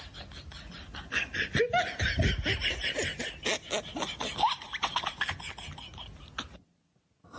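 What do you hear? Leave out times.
People laughing over a quick run of clicks or taps.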